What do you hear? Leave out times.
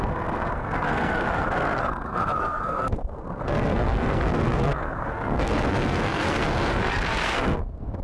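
Strong wind rushing over a helmet-mounted microphone during a paraglider's low descent to landing, surging and easing a few times.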